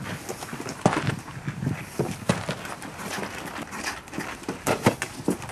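Shoes tapping and scuffing on a concrete path, with the hard knocks of a football being kicked about, in an irregular patter of short impacts, the loudest near the end.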